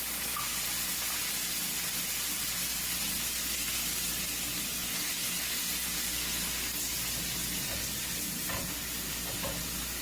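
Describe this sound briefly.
Mushrooms, shallots and herbs sizzling in olive oil in a frying pan, with red wine added to reduce, while a silicone spatula stirs and scrapes the pan.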